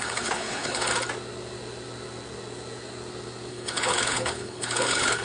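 Industrial coverstitch machine stitching down the elastic in a shorts waistband, running in three short bursts of rapid stitching: one about a second long at the start, then two more near the end. A steady low hum continues between the bursts.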